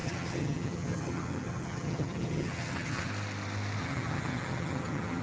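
Motorboat engine running steadily at speed, a constant hum, with water rushing past the hull and wind on the microphone.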